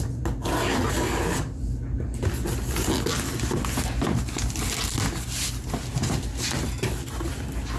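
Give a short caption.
Cardboard shipping box opened by hand: packing tape ripped off the cardboard and the flaps pulled open, with irregular rustles, scrapes and knocks throughout.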